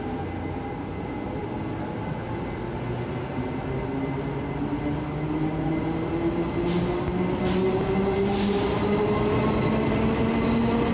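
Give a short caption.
Taiwan Railways passenger train pulling out of a station and passing close by, its drive hum rising steadily in pitch as it gathers speed.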